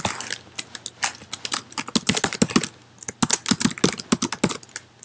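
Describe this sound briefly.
Typing on a computer keyboard: irregular runs of quick keystrokes with a few short pauses between them.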